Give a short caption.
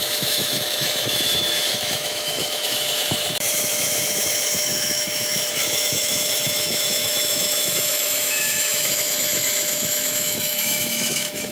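Band saw running and cutting a curve through a thick wooden board: a steady machine hum with the hiss of the blade in the wood.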